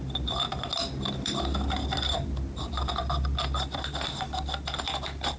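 Metal maze puzzle being worked: an aluminium inner cylinder slides and twists inside an aluminium outer tube. From about half a second in there is a quick string of clicks and scrapes, with a ringing metal tone.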